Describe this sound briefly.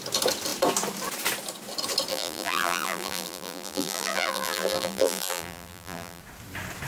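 Light metallic clicks and clinks of loose bolts and a rear brake caliper handled by gloved hands.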